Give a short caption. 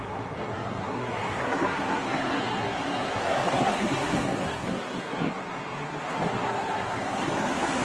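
Road traffic passing along the street.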